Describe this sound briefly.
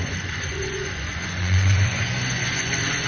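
Small wire wheel in a flex-shaft rotary tool brushing over a bare, paint-stripped die-cast metal car body: a steady scratchy hiss over a faint motor hum, cleaning off leftover paint and stripper residue before priming.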